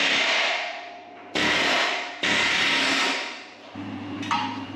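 A swoosh transition, then two short bursts of a power tool working on the steel frame, each starting abruptly and winding down.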